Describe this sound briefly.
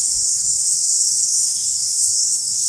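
Steady, high-pitched chorus of insects, unbroken and even throughout.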